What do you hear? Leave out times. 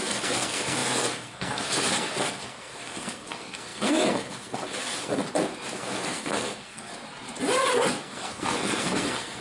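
Black plastic wrapping rustling and crinkling as it is handled and pulled off a packed case. It comes in uneven spurts.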